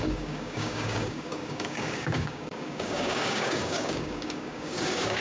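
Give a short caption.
Retractable metal-topped welding table sliding along its drawer guides under the cabinet top.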